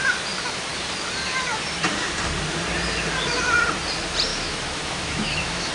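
Wild birds calling in forest: a scatter of short, arching whistled notes over a steady background hiss.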